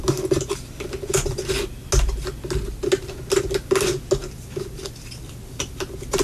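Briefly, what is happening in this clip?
Jigsaw puzzle pieces being handled on a tabletop: irregular quick clicks, taps and scratches as pieces are picked up, slid around and pressed into place.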